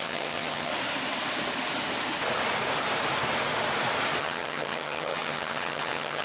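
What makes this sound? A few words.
stream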